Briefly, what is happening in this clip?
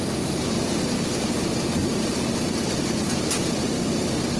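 Komatsu PC300 hydraulic excavator's diesel engine running at a steady drone under load while the machine carries and lowers a heavy precast concrete wall segment on a chain from its bucket.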